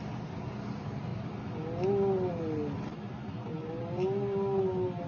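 A child's voice making two drawn-out wordless notes, each rising and then falling in pitch, over a steady low hum.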